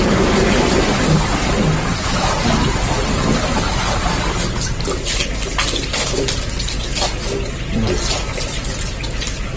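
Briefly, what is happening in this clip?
Water running and splashing around a small bathtub, a steady water noise with scattered light clicks.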